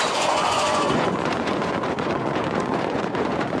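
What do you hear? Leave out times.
Big Thunder Mountain Railroad mine-train roller coaster running on its track.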